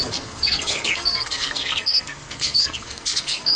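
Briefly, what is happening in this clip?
Budgerigar chick begging while a parent budgie feeds it: a fast run of raspy chirps with short high peeps repeating throughout.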